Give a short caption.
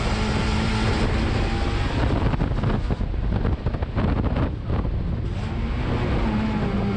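Race car engine running hard on track, its pitch rising and falling with throttle and gear changes over heavy road and wind noise.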